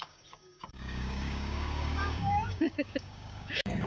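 A vehicle engine idling, a low steady hum that starts suddenly about a second in after a quiet start with a few faint clicks. Brief snatches of voices come in near the end.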